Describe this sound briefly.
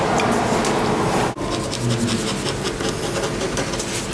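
Pen scratching on paper as lines are drawn and hatched, with many quick, short strokes.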